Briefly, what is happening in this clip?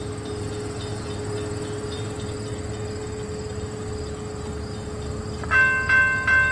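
Horn of an approaching CP Rail ES44AC freight locomotive sounding for a grade crossing.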